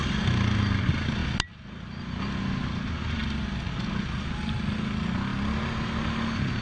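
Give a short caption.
Quad ATV engines running and revving, their pitch rising and falling repeatedly with the throttle.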